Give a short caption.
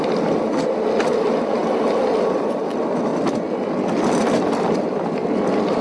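Car driving over a rough gravel and dirt track, heard from inside the cabin: a steady rumble of tyres and road noise with scattered clicks and cracks of stones under the tyres.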